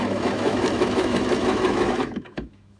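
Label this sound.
sewing machine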